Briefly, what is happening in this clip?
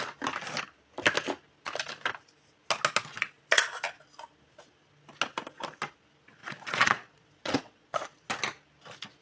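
Hard plastic toy kitchen pieces clattering and clicking against each other as they are picked up, moved and set down, in irregular spells of rattling with short quiet gaps between.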